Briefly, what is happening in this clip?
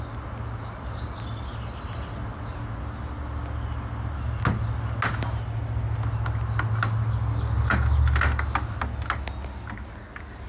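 A kitten's claws catching on a door screen's mesh as it climbs and shifts its grip.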